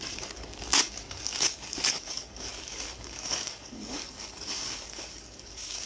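Parcel packaging crinkling and rustling as it is handled and unpacked by hand, with a few sharper crackles a little over half a second in and around one and a half seconds in.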